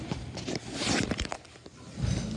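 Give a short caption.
A child's voice making wordless play-fight noises, among scattered sharp knocks, thumps and rubbing from plush toys and a hand-held phone being handled on a leather sofa.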